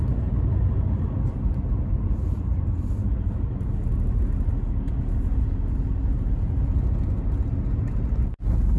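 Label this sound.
car interior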